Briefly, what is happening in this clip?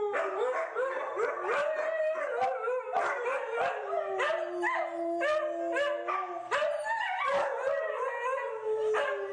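Three white huskies howling together in a chorus: several long howls overlap and glide up and down in pitch, broken all along by many short, sharp cries.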